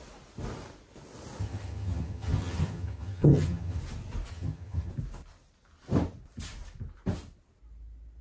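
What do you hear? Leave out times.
Futon bedding and a duvet rustling and swishing as they are handled and folded.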